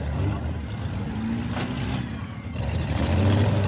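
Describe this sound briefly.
Demolition derby cars' engines running and revving hard, several at once, their pitch rising and falling again and again as the cars accelerate and back up.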